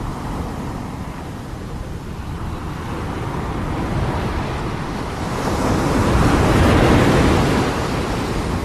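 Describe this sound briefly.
Ocean waves washing against a shore in a steady rush.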